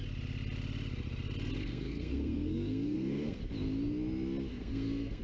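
CFMoto 800MT Explore's 799 cc parallel-twin engine under full throttle from a standstill, rising steeply in pitch through first gear. It drops on an upshift about three and a half seconds in, climbs again, and shifts up once more near the end.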